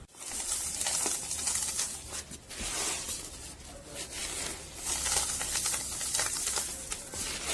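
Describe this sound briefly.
Dry, dusty cardboard crushed and crumpled by hand in dense crackling crunches. There is a brief lull.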